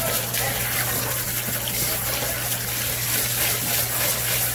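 Water running and splashing, as from a tap or hose, over a steady low hum.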